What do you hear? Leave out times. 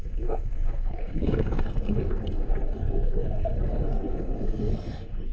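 Scuba diver breathing through a regulator underwater.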